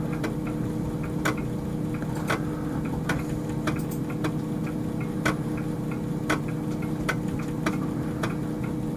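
Amiga 3.5-inch floppy drive's head stepper clicking, single sharp clicks at uneven spacing of about one a second, over a faint steady hum. The drive is seeking and failing to read the boot disk, so the Amiga does not start.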